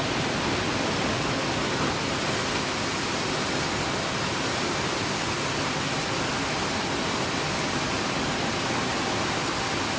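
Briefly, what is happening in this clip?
Steady, even hiss of heavy rain.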